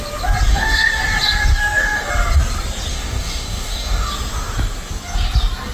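A rooster crowing once, faint, one long held call about half a second in, with small birds chirping faintly.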